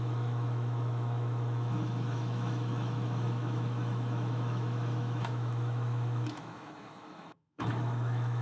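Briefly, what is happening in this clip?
Metal lathe running with a Triumph Tiger Cub cylinder head spinning in its four-jaw chuck while a boring bar works inside the exhaust port.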